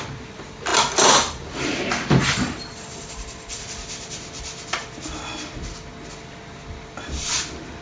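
Small kitchen handling noises as salt is taken from a canister and spooned over mashed potatoes: a sharp knock about half a second in, a few softer knocks just after, and a brief rustling hiss near the end.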